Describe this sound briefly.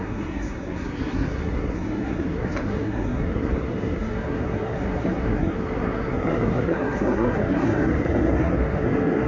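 Inside a moving R188 subway car: the steady rumble and rattle of the train running through the tunnel, with wheel-on-rail noise.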